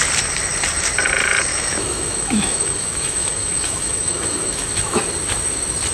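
Tropical forest ambience: a steady high-pitched insect drone, a brief buzzing call about a second in, and two short low falling croaks a few seconds apart.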